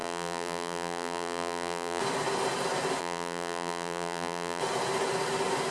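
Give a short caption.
A steady, unchanging mechanical whir and hiss with a couple of constant hums, no single events standing out.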